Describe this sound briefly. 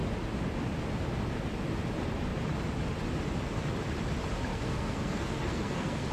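Small waterfall cascading over rocks into a pool, a steady rush of falling water.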